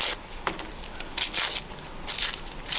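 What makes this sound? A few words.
onion peeling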